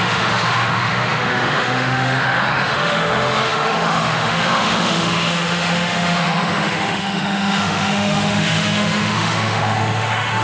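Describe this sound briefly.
Several tuner-class race cars running laps on a short oval, their engines rising and falling in pitch as they speed up and back off. Two or more engine notes overlap as the cars pass close together.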